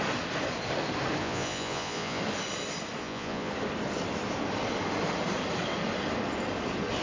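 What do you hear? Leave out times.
Double-stack container freight train rolling past close by: a steady rumble and rattle of wheels and well cars.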